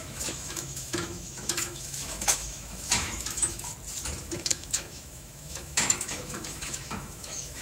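A parakeet bathing in a stainless-steel water bowl: irregular light splashes, with taps and clicks against the metal bowl.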